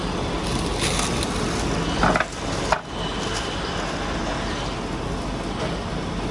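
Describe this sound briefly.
Handheld electric heat gun blowing a steady hiss while shrinking plastic wrap onto truck brake shoes.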